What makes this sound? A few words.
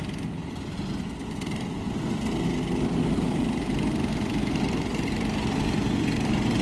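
go-kart engine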